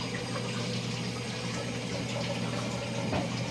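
Kitchen sink tap running steadily while hands are washed under the stream, with one brief knock about three seconds in.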